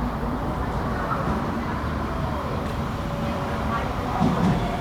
Train Station - Nine, 4775-446, Portugal - Train Station - Nine (Portugal)